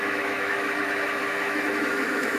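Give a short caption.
Small metal lathe (TL250V) running with a 13 mm drill bit cutting into a spinning aluminium block.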